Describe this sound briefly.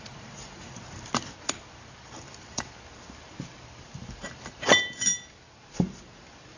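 A steel pick clicking and scraping against a cast-iron brake caliper and its pistons as dust boots are pried out. It gives a scatter of sharp taps.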